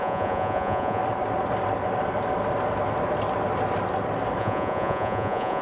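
O scale model freight train rolling by, a steady running noise of metal wheels on three-rail track with a constant motor hum and whine.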